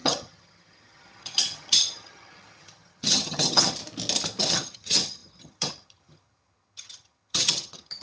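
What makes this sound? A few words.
clamps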